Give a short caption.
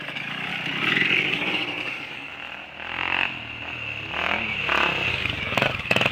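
Quad (ATV) engine revving and easing off in repeated swells as it climbs a dirt track.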